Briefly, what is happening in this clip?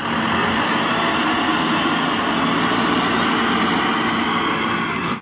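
Engine of an Agrimac wheel loader running steadily as the machine drives with a loaded bucket.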